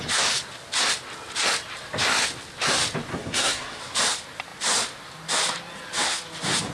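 Hand broom of bundled straw sweeping a pile carpet: a steady run of short swishing strokes, about three every two seconds.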